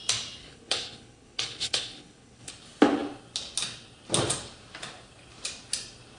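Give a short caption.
Quarter-inch-drive click-type torque wrench working the cam chain tensioner bolts on a Kawasaki KZ650 engine as they are brought to 60 inch-pounds: a series of sharp, irregular metallic clicks.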